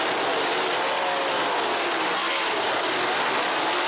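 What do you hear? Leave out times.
A pack of winged sprint cars racing on a dirt oval, their V8 engines running loud and continuous. The pitch rises and falls again and again as the cars work around the track.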